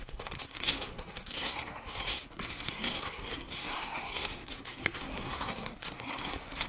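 Bible pages being leafed through, a run of soft paper swishes and crinkles.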